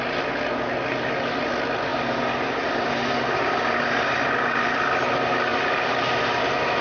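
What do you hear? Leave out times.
EMD and ALCO diesel-electric locomotives of a loaded grain train working hard up a grade, a steady engine drone with several held tones.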